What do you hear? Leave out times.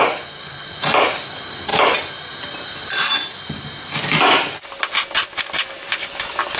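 A kitchen knife chopping an onion into large chunks on a cutting board.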